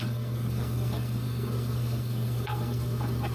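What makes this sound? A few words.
rock saw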